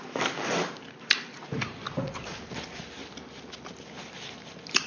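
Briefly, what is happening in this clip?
Close-miked eating sounds: chewing and biting boiled king crab meat, with many short, sharp clicks and cracks at irregular intervals.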